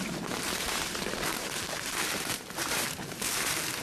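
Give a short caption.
Footsteps crunching through dry leaf litter, with brush and twigs scraping past the walker. The result is an irregular run of crackling, crinkling rustles.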